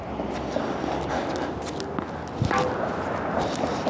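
Sneaker footsteps on a hard tennis court, with a few faint scattered knocks; the clearest knock comes a little under three seconds in.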